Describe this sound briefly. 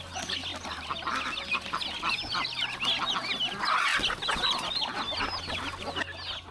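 A flock of chickens clucking and chirping busily as they crowd round to be fed.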